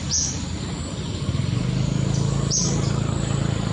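A bird giving short, high chirps, twice about two and a half seconds apart, over a low steady hum that grows louder partway through.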